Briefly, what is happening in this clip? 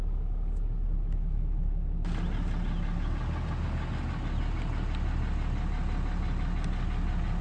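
Pickup truck engine running as the truck pulls away and rolls slowly along a road.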